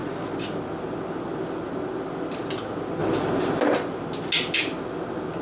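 Thin floral wire being handled and cut: a few faint clicks, then one sharp snip a little under four seconds in, followed by two lighter clicks.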